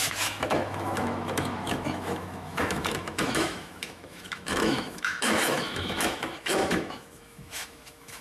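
Handling noise from plastic dishwasher hoses being pulled and moved against the machine's plastic frame: irregular knocks, clicks and rustling. It thins out towards the end and then cuts off abruptly.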